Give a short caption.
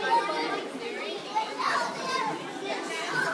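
Many children and adults talking and calling at once, overlapping chatter in a reverberant indoor pool hall.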